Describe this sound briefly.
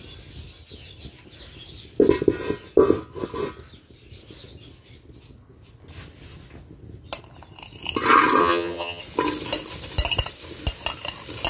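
Kitchen handling sounds.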